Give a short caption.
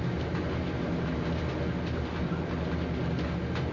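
Steady low drone of a moving diesel passenger train heard from inside the carriage: engine and running gear, with a few faint clicks from the rails.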